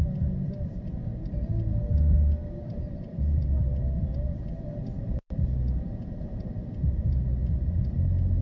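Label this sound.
car horn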